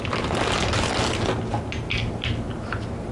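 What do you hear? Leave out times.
Clear plastic packaging bags crinkling and rustling as hardware parts are handled in a cardboard box.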